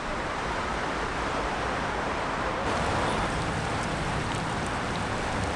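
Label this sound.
car engine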